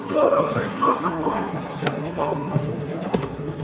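Background voices calling out, quieter than the commentary, with a few sharp knocks about one and a half seconds in and again about three seconds in: strikes landing as one MMA fighter works ground-and-pound from the top position.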